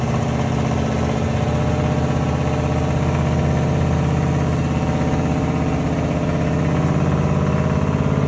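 Off-road tow truck's engine working under load as the truck crawls up a steep rock chute, running steadily and growing a little louder near the end.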